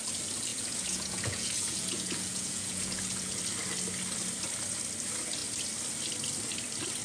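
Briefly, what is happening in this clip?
Kitchen faucet running steadily onto a head of cabbage turned in the hands, water pouring through the leaves and splashing into a stainless steel sink.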